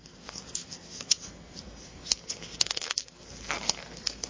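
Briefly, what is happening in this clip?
Butter slime being squeezed and stretched by hand out of a plastic tub, giving an irregular run of sharp crackles and pops.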